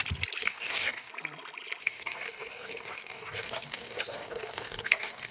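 Water trickling from a thin plastic pipe and splashing into a puddle as hands wash in it.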